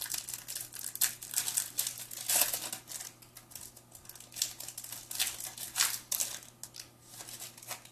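Clear plastic wrapper of a pack of trading cards crinkling in the hands as it is torn open and pulled off the cards, in irregular crackles.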